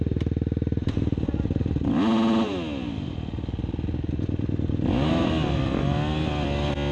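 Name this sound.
dirt bike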